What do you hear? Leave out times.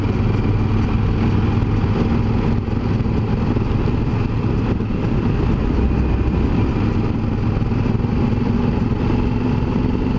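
Yamaha Super Ténéré 1200's parallel-twin engine running at a steady cruise under way, with a continuous rush of wind and road noise.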